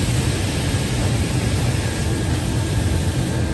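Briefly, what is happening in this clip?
Steady, loud noise of fiber cement board production-line machinery running: an even hiss with a low hum beneath.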